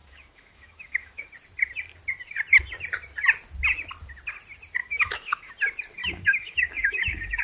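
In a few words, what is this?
chicks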